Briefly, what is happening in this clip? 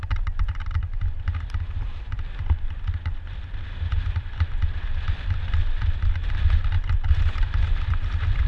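Mountain bike riding fast down a dirt singletrack: tyres rolling and crunching over the trail and the bike rattling and ticking, with heavy wind rumble on the camera's microphone.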